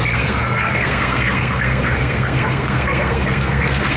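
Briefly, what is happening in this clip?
Hens clucking and birds chirping steadily, over the soft rustle and small clicks of cut vakkai (karonda) pieces being mixed by hand with spice powder in a clay pot.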